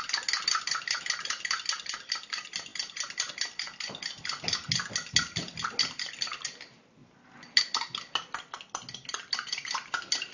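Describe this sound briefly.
A fork whisking egg yolk and water in a small glass cup: rapid, even clinks of the fork against the glass, which rings faintly.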